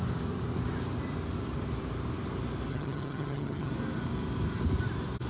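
Wind rumbling on the microphone over a steady engine drone, with a louder gust about four and a half seconds in.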